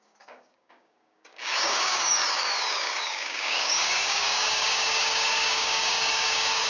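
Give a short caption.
Electric angle grinder spinning up and running with a steady high whine.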